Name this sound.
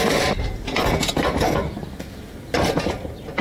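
sanding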